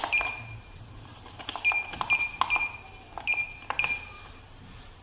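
NAPCO iSecure alarm system sounding short, high beeps in quick pairs, about seven in all, mixed with small plastic clicks as the wireless door/window sensors are opened and closed. Each beep is the system registering a zone being opened, which shows the sensors are enrolled.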